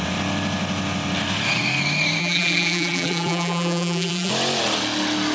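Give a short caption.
Buick Grand National launching hard off the drag-strip start line, the engine pitch climbing as it accelerates.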